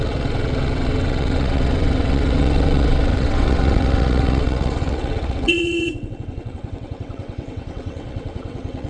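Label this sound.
motorcycle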